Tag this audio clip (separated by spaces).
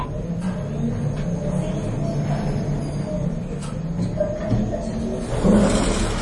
elevator move building lift